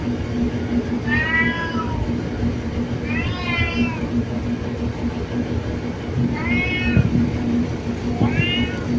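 Siamese cat meowing loudly and insistently: four drawn-out meows a couple of seconds apart, each rising and then falling in pitch, as it yells to be let upstairs.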